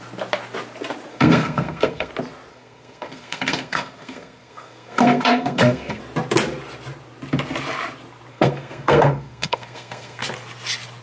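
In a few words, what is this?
water tap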